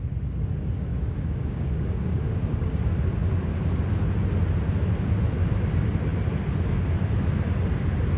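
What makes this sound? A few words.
road traffic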